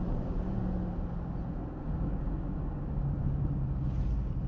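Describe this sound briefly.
TVR Griffith's V8 engine running as the car drives along, heard from inside the car over tyre and road rumble. Its note shifts up and down a little with the throttle.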